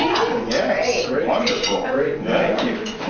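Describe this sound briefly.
Cutlery clinking and scraping on china dinner plates as several people eat, a steady run of small metallic clicks.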